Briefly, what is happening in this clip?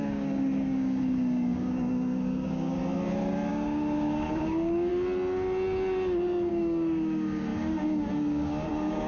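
Supersport motorcycle engine running hard on track, heard from on board with wind rush.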